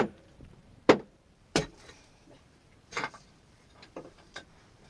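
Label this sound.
knocking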